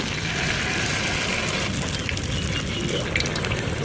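Batter-coated pumpkin flowers dropped into hot oil in a karahi, frying with a steady sizzle that starts at once, with sharp clicks and pops from about two seconds in.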